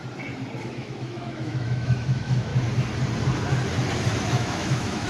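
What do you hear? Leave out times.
Street traffic: a steady low vehicle-engine hum.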